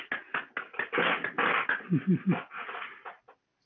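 A person laughing over a video call: a run of short breathy bursts with a few voiced notes, dying away after about three and a half seconds.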